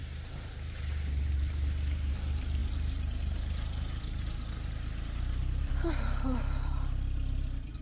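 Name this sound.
car engine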